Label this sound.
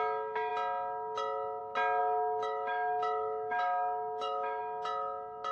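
church bells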